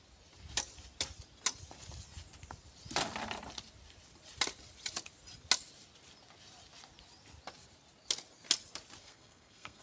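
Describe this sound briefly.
Irregular sharp knocks and cracks of bamboo being worked with hand tools, a few loud strikes and lighter taps.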